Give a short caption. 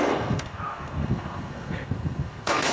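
Shotgun shots fired at driven pheasants.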